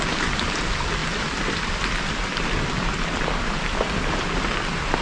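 Steady rain falling: an even hiss with scattered ticks of individual drops.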